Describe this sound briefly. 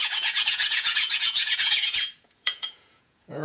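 Hand file scraping across the edges of a cut steel tube piece, deburring it in repeated strokes.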